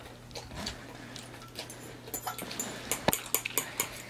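Someone eating spicy ramen noodles: faint slurping and chewing, with a few light clicks of a fork against a ceramic bowl, sharper ones near the end.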